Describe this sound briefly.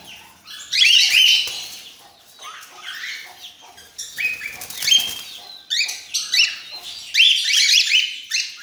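Flock of cockatiels chirping and chattering while they feed from a seed bowl, with many short high calls and clicks.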